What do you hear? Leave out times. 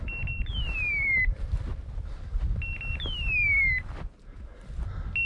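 Beeper collar on an English setter sounding its point signal.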